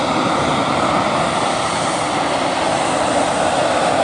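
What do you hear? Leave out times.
Southern Railway Q class 0-6-0 steam locomotive No. 30541 passing with a brake van, working steam, over a steady drone whose pitch glides slowly throughout.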